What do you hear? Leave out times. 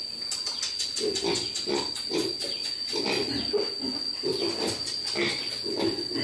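A group of weaned piglets grunting.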